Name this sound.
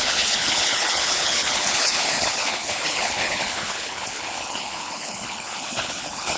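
gushing water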